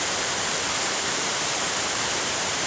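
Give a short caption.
Waterfall rushing in a loud, steady, unbroken hiss.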